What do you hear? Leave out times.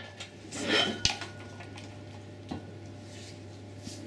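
Metal clinks, knocks and scrapes as an automatic gearbox is rocked and slid apart from the engine.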